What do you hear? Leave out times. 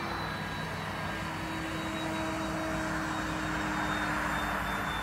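90mm electric ducted fan of a FlyFly F-86 Sabre RC jet in flight, a steady rushing whine whose faint tones drift slowly in pitch.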